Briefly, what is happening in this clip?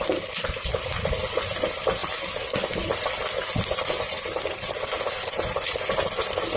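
Vadai deep-frying in hot oil in an aluminium kadai.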